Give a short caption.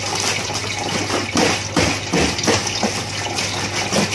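Plastic DVD cases being handled and stacked on a tiled floor, with scattered sharp clacks.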